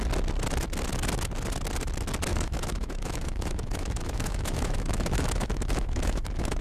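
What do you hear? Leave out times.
Steady rushing road and wind noise from a moving car, heavy in the low end, with wind buffeting the microphone.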